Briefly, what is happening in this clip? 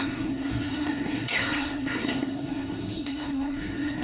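A metal spoon stirring onion and capsicum into thick masala gravy in a steel kadai, with irregular clinks and scrapes against the pan. A steady low hum runs underneath.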